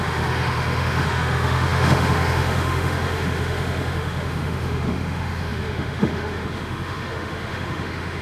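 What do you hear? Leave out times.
Kubota tractor's diesel engine running under load as its front blade pushes dirt, a steady low drone.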